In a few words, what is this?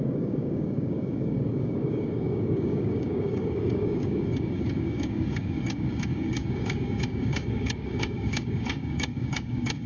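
clock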